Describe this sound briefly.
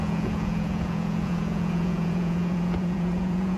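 LLY Duramax 6.6-litre V8 turbodiesel heard from inside the cab, pulling through the gears of its six-speed manual: the engine note climbs, drops briefly at each shift and climbs again.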